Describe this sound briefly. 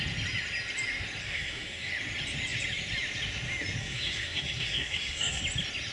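A dense chorus of wild birds chirping and trilling throughout.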